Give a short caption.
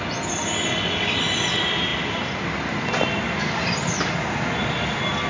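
Steady outdoor background noise with a few short, high-pitched chirps.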